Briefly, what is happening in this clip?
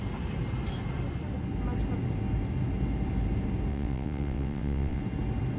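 Steady airliner cabin ambience at the gate: a continuous ventilation hum with voices murmuring in the background.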